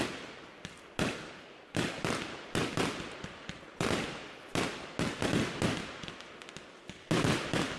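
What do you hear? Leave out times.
Aerial fireworks of a closing display.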